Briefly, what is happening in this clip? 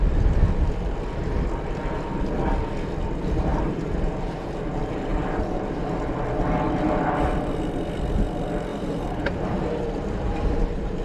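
Steady wind rumble on the microphone of a moving bicycle.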